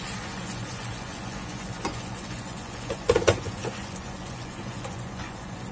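Tomato sauce simmering and sizzling in a frying pan just after water has been added, with a slotted spatula knocking against the pan a few times about three seconds in.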